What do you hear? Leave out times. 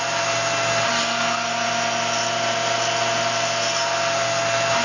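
CNC milling machine spindle running at about 6800 RPM with a 1/8" cutter milling the front lightening panels of a 1911 slide: a steady spindle whine.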